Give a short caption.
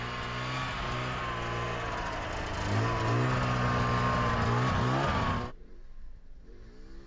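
Snowmobile engine running as the machine pushes through deep snow, its pitch wavering with the throttle.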